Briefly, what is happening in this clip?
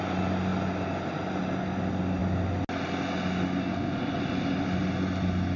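Kubota combine harvester's diesel engine running steadily, a deep hum under a dense mechanical rush.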